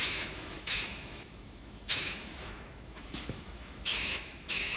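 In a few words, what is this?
spray paint can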